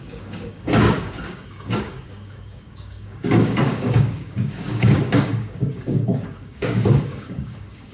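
Kitchen knocks and clatter of things being handled: one sharp knock about half a second in, a lighter one a second later, then a run of bumps and rattles.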